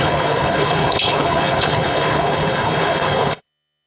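Homemade rocket stove burning wood: a faint steady hiss with a couple of small crackles, the clearest about a second in. The sound cuts off abruptly to dead silence about three and a half seconds in.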